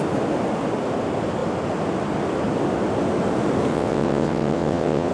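Ocean surf breaking on a sandy beach: a steady, rushing wash of waves with no single crash standing out.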